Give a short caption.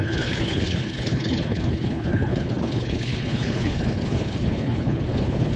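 Car ferry under way.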